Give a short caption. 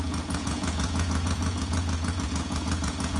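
1966 Triumph T100's parallel-twin engine idling steadily, with an even, rapid beat of exhaust pulses.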